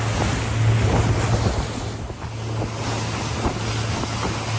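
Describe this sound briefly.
Motorboat engine running at speed with a steady low drone, water rushing and splashing against the hull, and wind buffeting the microphone.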